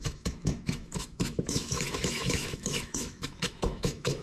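A utensil clicking and scraping against a stainless steel mixing bowl in quick, irregular strokes, breaking up chunks in the meatball mix.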